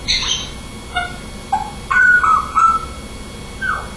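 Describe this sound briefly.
African grey parrot giving a string of short chirps, squawks and whistles, some sweeping down in pitch, with a few sharp clicks between them.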